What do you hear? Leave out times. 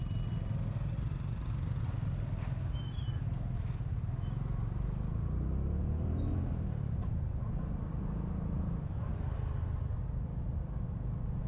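Riding a motor scooter through town traffic: a steady low rumble of the bike's engine and the road, with motorbikes and tuk-tuks passing close by.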